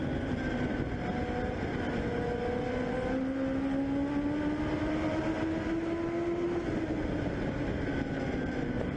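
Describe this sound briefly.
A Legend race car's engine heard from the onboard camera at racing speed around an oval.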